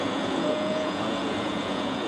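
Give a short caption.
Radio-controlled scale model trucks driving: a steady, dense mechanical running noise with a faint constant hum.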